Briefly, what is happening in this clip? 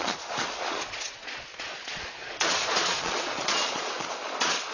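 Rapid handgun fire.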